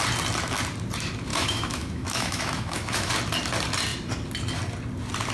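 Plastic potato-chip bags crinkling as chips are shaken out onto plates, with irregular crackles and light clatters of chips landing.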